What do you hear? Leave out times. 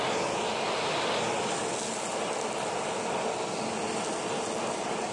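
Shark vacuum cleaner running steadily with its hose and crevice tool, sucking fine dust and wood shavings off carpet.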